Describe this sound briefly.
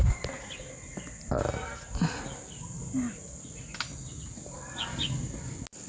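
Outdoor ambience: a steady high insect trill, with scattered rustling and a few sharp clicks.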